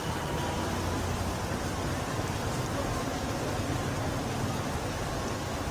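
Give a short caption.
Steady rain hiss over a wet street, with a minivan's engine running as it drives slowly along the street below.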